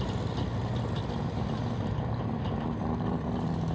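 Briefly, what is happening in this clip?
Diesel engine of a Cub Cadet garden pulling tractor running hard under load during a sled pull. It gives a steady low drone whose pitch holds fairly even.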